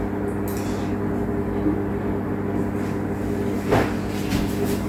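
Steady low electrical hum with even overtones, and a couple of faint short sounds near the end.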